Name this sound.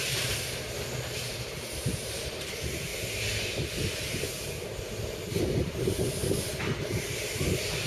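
steam locomotive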